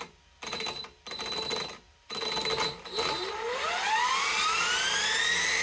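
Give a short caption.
Twin 2200kv brushless RC motors driving a Tesla turbine's aluminium disc runner through reduction gears. They first jerk in several short stuttering bursts, which is startup cogging.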